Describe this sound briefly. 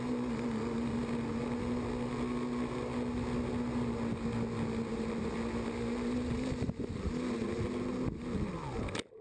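Quadcopter's electric motors and propellers humming loudly, heard close up from the onboard camera, the pitch wavering up and down.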